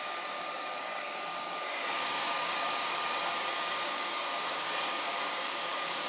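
Hand-held hair dryer running: a steady rush of air with a steady whine, getting louder about one and a half seconds in.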